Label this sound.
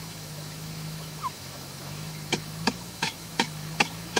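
digging stick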